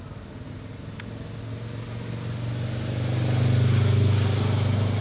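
Engine of a passing motor vehicle, a steady low hum that grows louder to a peak about four seconds in and then eases off.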